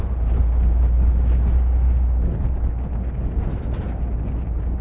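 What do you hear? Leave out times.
Heavy wind buffeting on a microphone mounted outside a moving pickup truck, over a steady low road and engine rumble as it drives a dirt road.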